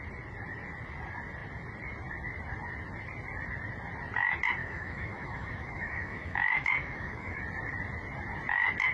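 Frog croaks over a steady high-pitched background chorus: three loud double croaks, each two quick notes, about two seconds apart, starting about halfway through.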